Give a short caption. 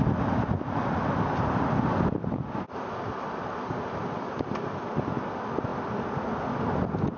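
Steady running noise of a road vehicle being driven on a paved road, engine and tyres together, with a few brief dips.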